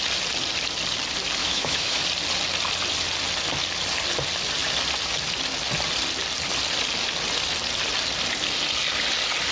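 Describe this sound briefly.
Breaded chicken pieces deep-frying in hot oil in a wok: a dense, steady sizzle and crackle of bubbling oil.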